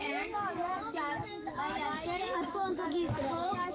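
Speech only: a girl reading aloud into a microphone.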